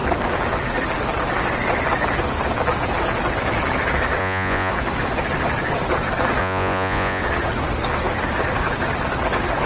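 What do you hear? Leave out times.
Steady rain falling.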